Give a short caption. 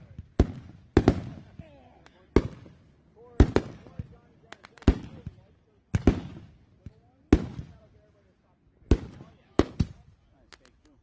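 Homemade firework cake with 3/4-inch inserts firing shot after shot.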